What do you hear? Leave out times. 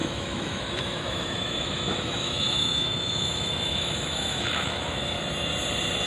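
Radio-controlled MD500 scale model helicopter in flight.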